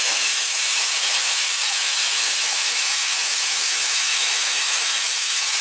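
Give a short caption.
A plasma cutter hissing steadily as its arc and air jet cut through rusted sheet-steel floor.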